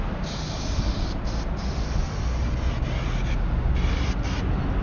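Aerosol spray paint can hissing as paint is sprayed onto a wall: one long spray of about three seconds with two brief breaks, then a few short bursts near the end.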